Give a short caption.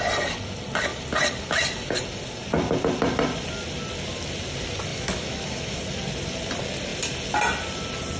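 Onion and garlic in butter and olive oil, deglazed with water, sizzling steadily in a frying pan as chopped parsley is scraped in from a plastic cutting board with a knife.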